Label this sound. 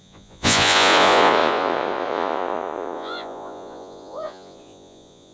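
shotgun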